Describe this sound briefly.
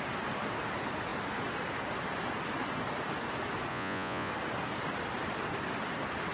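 A loud, steady, even rushing hiss that does not change in level.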